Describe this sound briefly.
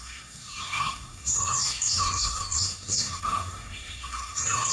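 Birds calling.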